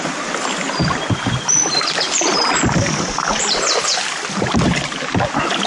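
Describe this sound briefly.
Canoe paddles dipping and pulling through calm river water.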